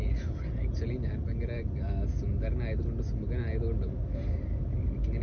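A man talking inside a moving car, over the car's steady low rumble from the road heard in the cabin.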